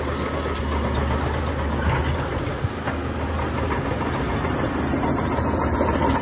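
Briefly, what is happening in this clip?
Heavy earthmoving machinery, such as a bulldozer or dump truck, running steadily.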